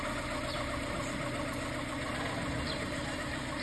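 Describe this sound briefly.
Car engine idling steadily, an even low hum with no change in speed.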